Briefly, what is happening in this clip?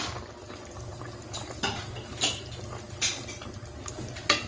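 Wooden spatula stirring a simmering pork-blood stew in a metal pot, knocking against the pot's sides in a series of sharp clacks, over the steady bubbling of the boiling liquid.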